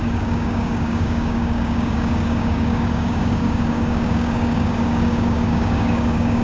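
Fendt tractor's diesel engine running hard at steady revs while pulling a weight-transfer sled, its note holding even and growing slightly louder.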